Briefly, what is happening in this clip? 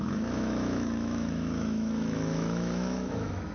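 Triumph 650cc parallel-twin chopper engine accelerating as the motorcycle pulls away.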